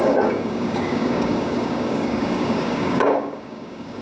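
A light knock at the start and a sharp, louder knock about three seconds in, over a steady background hum.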